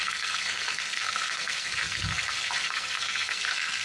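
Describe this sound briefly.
Battered salt cod (baccalà) deep-frying in a steel pot of hot oil: a steady, dense sizzle and crackle throughout, with a few soft thumps.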